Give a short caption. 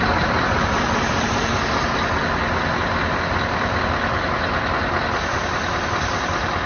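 Scania R500 V8 diesel truck engine idling steadily.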